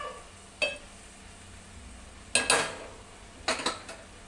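Metal spoon knocking and clinking against a metal cooking pot while stirring cooked moong dal and green onions: a few sharp clinks, spaced out, with short pauses between them.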